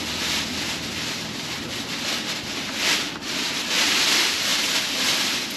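Canvas tent fabric rustling and rubbing as it is handled during pitching, swelling twice, with a few small clicks near the end.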